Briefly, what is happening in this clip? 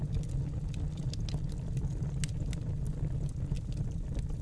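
Wood fire crackling under a cast-iron pot, with many sharp pops and snaps over a steady low rumble.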